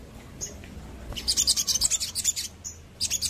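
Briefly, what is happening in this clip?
A caged sogon sunbird singing.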